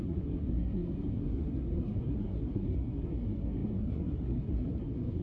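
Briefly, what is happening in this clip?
Cabin noise inside an Airbus A321neo rolling on the ground after landing: a steady low rumble of engines, wheels and airframe.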